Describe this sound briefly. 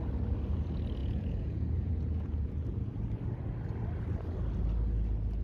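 Road traffic: engines of passing vans and trucks running, a steady low rumble.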